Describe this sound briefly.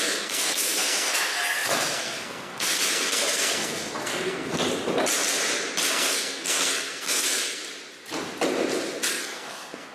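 Shot-timer start beep.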